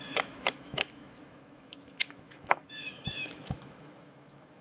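Duct tape being pulled off the roll and torn: a series of short, sharp rips and crackles.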